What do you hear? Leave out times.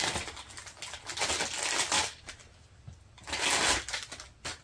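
Clear plastic wrapping crinkling in irregular bursts while hose and wand parts are handled, with a few sharp clicks.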